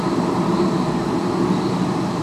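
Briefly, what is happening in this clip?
Steady hum of distant city traffic, swelling a little now and then, picked up through the horns of a sound-mirror listening apparatus.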